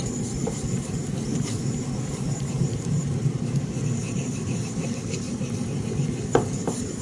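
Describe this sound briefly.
Steel knife blade being stroked back and forth on a wet natural Japanese whetstone covered in nagura slurry, a steady gritty scraping.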